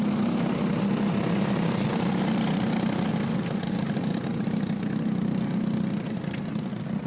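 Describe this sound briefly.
Racing karts' small engines running flat out together as the pack laps the oval, a steady loud buzz with no let-up.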